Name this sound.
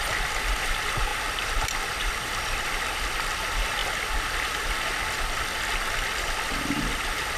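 river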